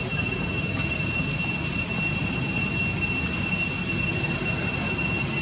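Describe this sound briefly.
Steady high-pitched drone of night insects, two unwavering shrill tones, over a low rumbling hiss.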